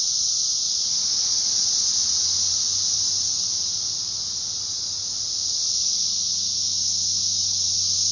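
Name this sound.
cicada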